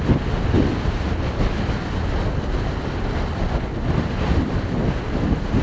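Gale-force wind buffeting the microphone: a loud, low rumble that swells and drops in gusts.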